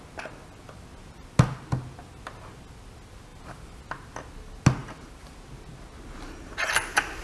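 A workbench clamp being set in a bench dog hole and tightened: scattered clicks and knocks, with sharper knocks just under one and a half seconds in, about one and a half seconds in and about four and a half seconds in, and a short scraping rustle near the end.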